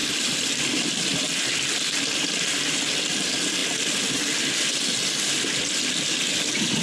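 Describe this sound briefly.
Kitchen faucet running steadily into a stainless steel sink, the stream splashing over a fish held under it as its slime is rubbed off.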